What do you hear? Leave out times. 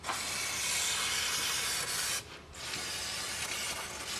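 Aerosol cleaner spray can hissing in long bursts, washing oil residue off the Haldex coupling's pump and filter area.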